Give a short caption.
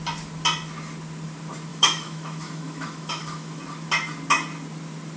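Knife chopping on a wooden cutting board.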